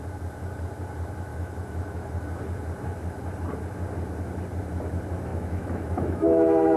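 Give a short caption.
Diesel locomotive approaching with its engine running steadily.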